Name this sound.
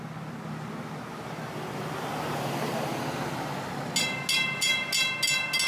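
crossing bell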